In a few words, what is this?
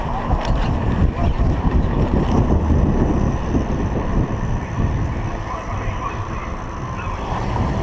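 wind noise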